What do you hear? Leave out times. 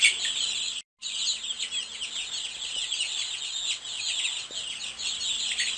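Many baby chicks peeping together, a dense chorus of overlapping high-pitched cheeps.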